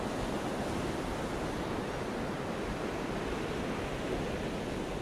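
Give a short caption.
Atlantic ocean surf: waves breaking and washing up the sand in a steady, continuous wash of crashing waves.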